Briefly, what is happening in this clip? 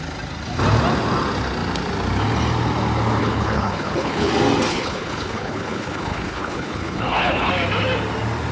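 Street ambience: motor vehicles running and passing, with a steady low engine hum and people talking in the background.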